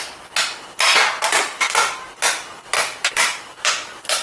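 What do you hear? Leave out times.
Rustling and handling of the kit's packaging and thin plywood sheets.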